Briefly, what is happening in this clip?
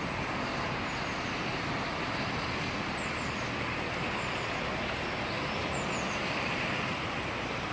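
Steady outdoor background rumble, a continuous low noise with no distinct events.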